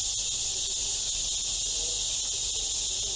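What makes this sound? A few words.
insects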